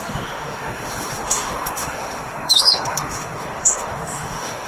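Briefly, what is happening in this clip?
Small songbirds chirping over near-silent outdoor quiet.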